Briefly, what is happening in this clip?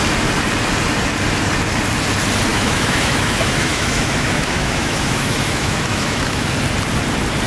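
Wet city street ambience: rain falling on paving and traffic tyres hissing on a wet road.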